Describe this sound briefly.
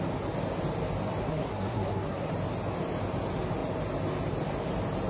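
Air spray gun hissing steadily as it sprays paint onto a car panel, over the steady rush of the paint booth's ventilation.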